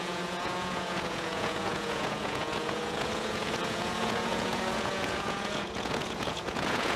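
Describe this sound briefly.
A Ford Focus sport compact race car's four-cylinder engine, heard from inside the cockpit, its revs climbing and falling again and again as it laps.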